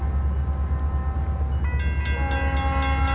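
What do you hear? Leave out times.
Diesel locomotive's multi-chime air horn sounding a series of long blasts for a road grade crossing, over the steady low rumble of the locomotive's engine as it approaches and grows louder.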